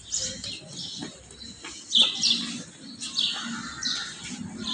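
Birds chirping: a string of short, high calls, each sliding down in pitch, about two a second.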